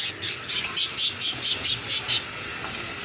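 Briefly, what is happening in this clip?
Budgerigars chirping: a few scattered chirps.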